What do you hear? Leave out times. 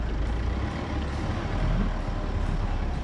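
Motor vehicle running: a steady low rumble with a few faint knocks.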